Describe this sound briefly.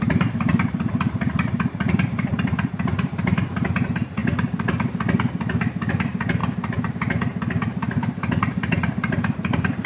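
Harley-Davidson Fat Boy's air-cooled Evolution V-twin running through Screaming Eagle aftermarket exhaust, a steady deep loping exhaust pulse.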